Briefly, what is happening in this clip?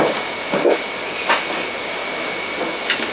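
Soft pats and presses of hands flattening bread dough on a floured board.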